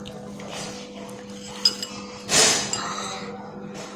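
Eating sounds at a meal of noodles: a spoon clinks once against a ceramic bowl just under two seconds in, then a short, loud hiss of air drawn in through the mouth or nose, with a few faint small clicks of utensils.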